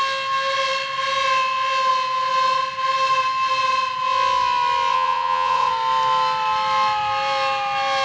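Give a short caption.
Air-raid siren sounding one loud steady tone.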